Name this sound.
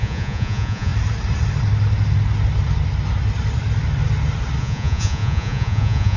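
truck engine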